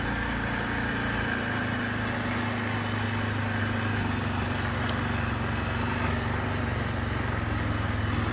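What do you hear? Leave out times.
Four-wheeler (ATV) engine running steadily as the machine is ridden, with small shifts in engine pitch along the way.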